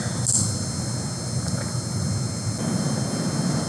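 A single computer mouse click about half a second in, then near silence.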